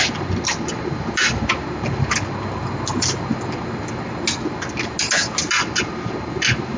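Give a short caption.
Irregular light clicks and taps of small parts and tools being handled on an opened 2012 13-inch MacBook Pro during reassembly.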